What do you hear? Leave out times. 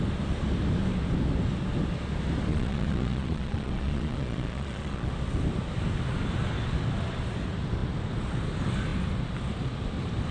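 Steady road and engine noise from riding a motorcycle through street traffic, among other small motorbikes and scooters.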